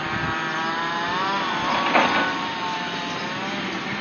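An engine running steadily, its pitch dipping and then rising again about halfway through, with a brief rush of noise just after.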